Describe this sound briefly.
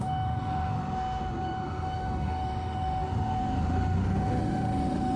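Railway level-crossing warning alarm sounding one steady, unbroken high tone, the signal that a train is approaching, over the low running of waiting motorcycle and auto-rickshaw engines.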